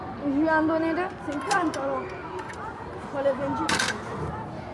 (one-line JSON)
{"title": "Salle d'étude, Segpa, collège de Saint-Estève, Pyrénées-Orientales, France - Vente des pains au chocolat à la récréation", "date": "2011-03-17 15:11:00", "description": "Preneuse de son : Justine", "latitude": "42.71", "longitude": "2.84", "altitude": "46", "timezone": "Europe/Paris"}